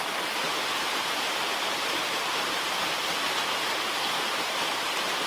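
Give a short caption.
Small waterfall splashing down over rocks: a steady rush of falling water, mostly a bright hiss, unchanging throughout.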